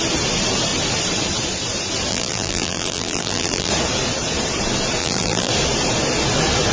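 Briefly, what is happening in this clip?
Steady rushing hiss of a car-body paint booth, with robot arms spraying paint.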